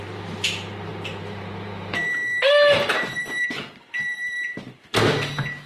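Microwave oven running with a low hum that stops about two seconds in. Its beeper then sounds several times to signal that heating is done, amid clicks and knocks as the door is opened and the bowl taken out. A brief squeal that rises and falls in pitch, the loudest sound here, comes just after the hum stops.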